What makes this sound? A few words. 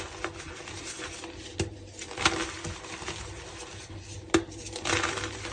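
gym chalk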